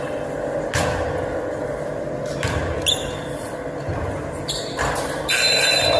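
A basketball thudding a few times on a hardwood gym floor, each thud echoing in the hall. About a second before the end a burst of crowd voices and shouting comes in suddenly and stays loud.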